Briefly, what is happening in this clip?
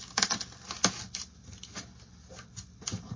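Cardboard packaging of a large statue box being torn and handled.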